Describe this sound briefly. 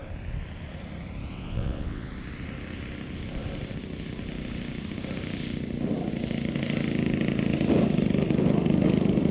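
YS 120 glow engine of an RC aerobatic plane running through a straight pipe, growing steadily louder as the plane comes closer, with brief dips in throttle.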